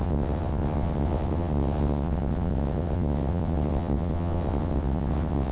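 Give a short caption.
Steady rumble of a car driving on city streets: tyre and road noise mixed with wind buffeting the microphone, even throughout.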